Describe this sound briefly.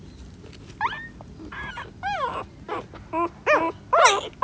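Young puppy whimpering.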